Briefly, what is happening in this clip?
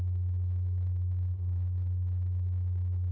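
DHC-8-Q400 turboprop heard from the cabin beside the engine while climbing out after takeoff: the propeller drone, a loud, steady low hum with fainter higher tones above it.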